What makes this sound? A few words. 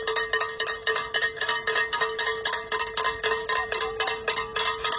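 cowbell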